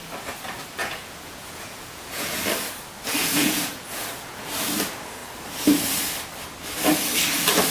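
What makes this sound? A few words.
cardboard box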